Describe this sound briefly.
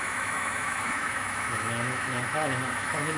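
Electrolux EWF10741 front-loading washing machine filling through its detergent drawer.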